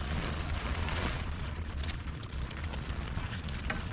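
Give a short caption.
Wind buffeting the camera microphone: a steady low rumble.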